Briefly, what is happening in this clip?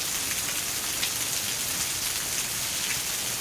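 Steady rain, an even hiss that runs unbroken.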